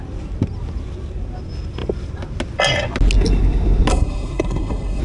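Small clicks and clinks of fishing tackle and a plastic bait box being handled on a wooden boat, with a short clatter about two and a half seconds in, over a low rumble that grows stronger after that.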